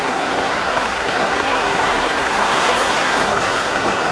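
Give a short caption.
Street traffic: a van drives past close by.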